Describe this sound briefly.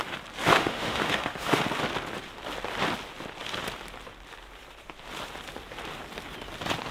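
Rain falling, a dense crackling hiss with scattered sharper drop hits.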